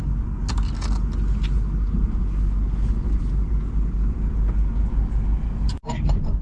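Ceramic infrared gas burner running under a kettle of heating water: a steady low rumble with a few faint clicks, cut off briefly about five and a half seconds in.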